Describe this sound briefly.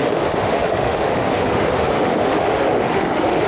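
Heavy machinery running steadily: an even, loud engine-like noise that does not change.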